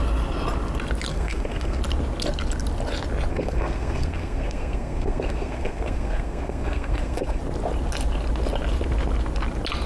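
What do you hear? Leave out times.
Close-up chewing and biting of braised pork belly, with frequent small wet clicks and crunches from the mouth. A steady low hum runs underneath.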